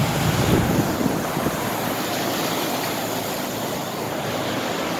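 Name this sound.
water wake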